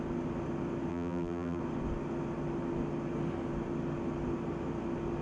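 Steady hum and hiss of a room air conditioner picked up by the microphone, with one constant low tone.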